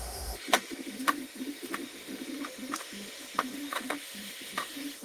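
Kitchen food-prep noises: a run of sharp, irregular clicks and knocks, roughly one or two a second, over a light clatter.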